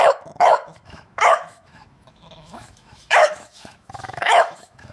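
English bulldog barking: four short barks in quick succession, then two more a couple of seconds later, the last one a little longer. These are demand barks at being kept off the couch.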